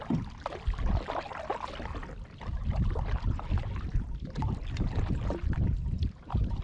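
Kayak being paddled with a double-bladed paddle: the blades dip and pull through the water with a splash about every second, with low knocks against the hull.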